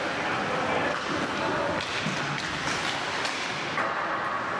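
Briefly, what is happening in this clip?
Ice hockey play in a rink: skates scraping the ice under a steady arena hubbub, with several sharp clacks and thuds from sticks, puck and boards, and voices calling out.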